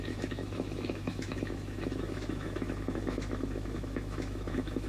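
Electric facial steamer running, water boiling inside it with irregular small bubbling pops over a steady low hum.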